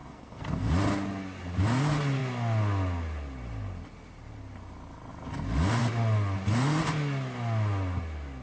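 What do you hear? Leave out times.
2017 Hyundai Sonata's 2.4-litre GDI four-cylinder engine, heard at the exhaust tip, idling and being revved in four rounds, each two quick blips up and back down to idle.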